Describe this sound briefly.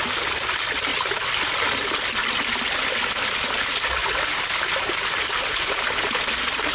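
Steady trickling and splashing of water from a small garden pond fountain and statue spout falling onto the surface of a koi pond.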